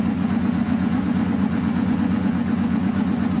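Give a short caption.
Suzuki GS550's air-cooled inline-four engine idling steadily, at an even speed, while its carburettor idle mixture is tuned with a Colortune plug in one cylinder.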